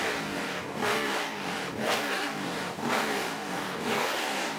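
Drag-racing motorcycle engine revved in five sharp blips, about one a second, its pitch falling back after each one.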